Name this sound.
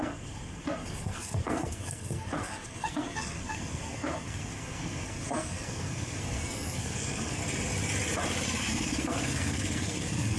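knife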